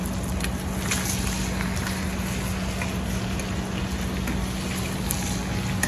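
New York strip steak frying in foaming browning butter in a stainless steel pan over a high gas flame: a steady sizzle with scattered pops and a few clicks of metal tongs against the pan, over a constant low hum.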